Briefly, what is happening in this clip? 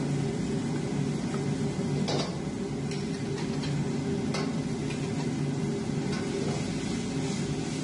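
Chilli chicken sizzling as it is stir-fried in a wok over a gas flame, over a steady low hum.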